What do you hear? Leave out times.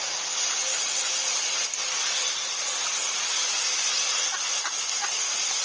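Steady rushing of flowing water, an even loud hiss, with a few faint short chirps from birds.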